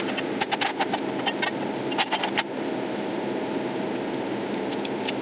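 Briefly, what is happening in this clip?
Arc welder tack-welding square steel tubing.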